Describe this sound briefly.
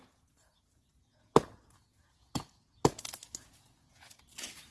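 Dry wood cracking and knocking in a long series of sharp, irregular strikes, some in quick pairs.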